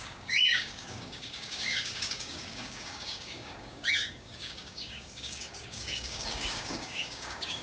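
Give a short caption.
Mixed aviary of budgerigars, lovebirds and finches chirping.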